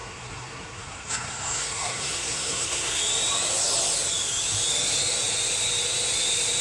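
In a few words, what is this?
quadcopter drone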